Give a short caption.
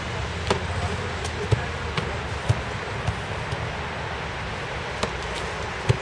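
Footballs being struck and landing during goalkeeper drills: about a dozen short, irregular knocks over a steady background rumble.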